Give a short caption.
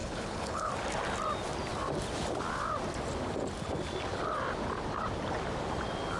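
Corvids calling with short, repeated croaks over trickling, sloshing water.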